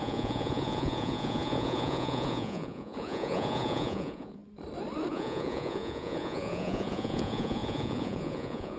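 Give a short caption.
1:10-scale RC car driving, heard from its onboard camera: motor and gear whine rising and falling with the throttle.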